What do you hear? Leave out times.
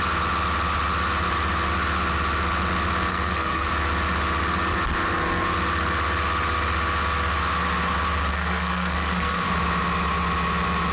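Paramotor engine and propeller running steadily in flight, with a few small shifts in pitch.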